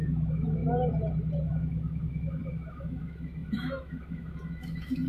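Steady low rumble and engine hum heard from inside a slowly moving vehicle, easing off and getting quieter about halfway through, with faint voices and a few light clicks.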